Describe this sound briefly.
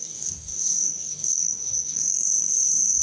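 Steady chorus of insects, a continuous high-pitched trill, with a few soft low thumps scattered through it.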